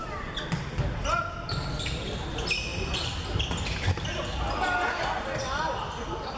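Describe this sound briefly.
Indoor volleyball play in an echoing sports hall: sharp slaps of the ball being hit and spiked, sneakers squeaking on the court, and players and spectators shouting.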